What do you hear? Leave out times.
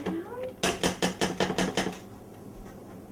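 Old tin hand-crank flour sifter being cranked, its metal agitator clicking and rattling against the screen as flour falls through.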